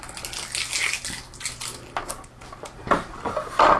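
Plastic packaging and tape crinkling and rustling as a new sewing machine is unwrapped, then two sharp clicks near the end as parts of the machine are handled.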